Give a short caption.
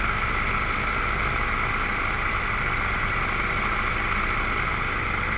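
Quadcopter drone's electric motors and propellers humming steadily, heard up close from its onboard camera.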